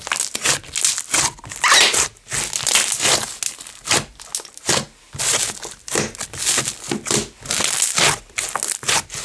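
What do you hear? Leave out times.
Clear slime being stretched, pressed and squished by hand, giving rapid sticky crackles and bubble pops in close succession.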